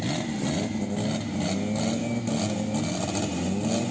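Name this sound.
race car engine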